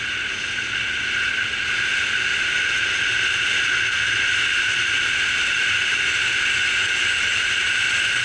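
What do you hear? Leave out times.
Motorcycle engine running on the move, mixed with steady wind rush.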